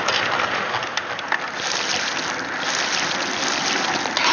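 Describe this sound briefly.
An OO gauge model train running along the track: a steady whir from the locomotive's motor and wheels, with fine clicking as the wheels pass over rail joints and points.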